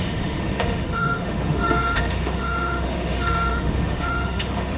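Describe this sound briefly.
Heavy construction machinery at work: a backhoe loader's diesel engine running.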